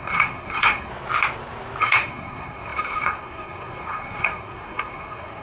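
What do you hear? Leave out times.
Chef's knife slicing an onion on a wooden cutting board.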